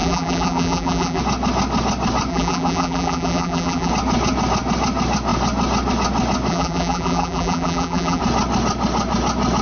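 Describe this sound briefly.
Robb Engineering 10 x 10 horizontal steam engine of about 1915 running steadily on compressed air, its exhaust beating rapidly and evenly, with a steady low hum underneath.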